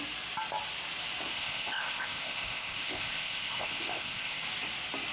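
Vegetables stir-frying over a high flame in a metal pan: a steady sizzle, with the spatula scraping and knocking against the pan now and then.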